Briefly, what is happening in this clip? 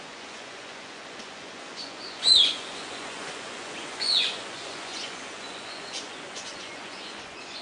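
Small parrots in an aviary calling.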